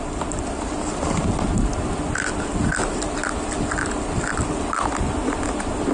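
Close-miked eating of biryani and curd: chewing and wet mouth sounds, with a run of sharp clicks about twice a second from about two seconds in.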